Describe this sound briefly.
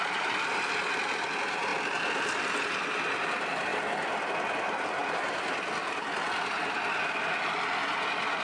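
Engine-driven grinding mill running steadily, crushing gold-bearing ore into powder with a dense, continuous machine noise.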